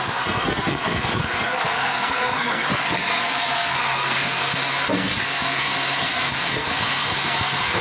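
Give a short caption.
Bandsaw sawmill running, its blade cutting through a red meranti log with a steady high-pitched hiss.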